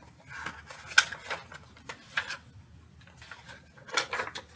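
Short crisp rustles and scrapes of a paper picture book being handled and opened, its cover and pages rubbing, with the loudest scrape about half a second in and a small cluster near the end.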